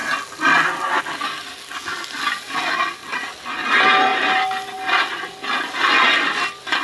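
Steel spatula stirring and scraping grated coconut and shallots around a wide metal uruli, a swishing scrape about once a second, as the coconut roasts in coconut oil for a curry masala.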